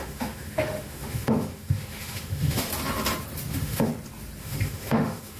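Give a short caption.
Kitchen knife cutting and paring a round green fruit by hand: a run of irregular knocks and scrapes as the blade chops through the rind.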